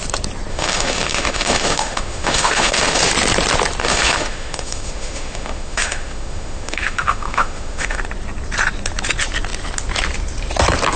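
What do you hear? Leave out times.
Plastic Easter egg halves being handled and pressed together, with irregular clicks and snaps, and the crinkling of a plastic bag in short bursts at intervals.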